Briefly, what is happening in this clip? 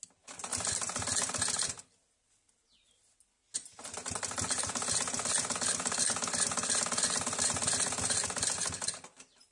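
Black Modern-brand domestic sewing machine stitching in two runs.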